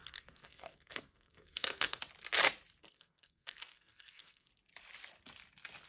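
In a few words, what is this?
packing wrap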